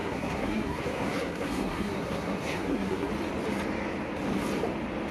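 Hand milking of a cow: streams of milk squirting into a steel pail of frothy milk, about two squirts a second, over a steady rushing background noise.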